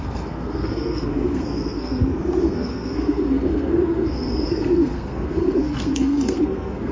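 Domestic pigeons cooing over and over, low wavering coos following one another with hardly a break.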